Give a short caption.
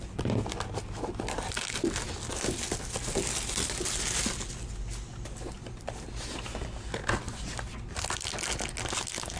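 Trading card hobby box opened by hand: cardboard and wrapping torn, and foil card packs crinkled and ripped open, in irregular bursts.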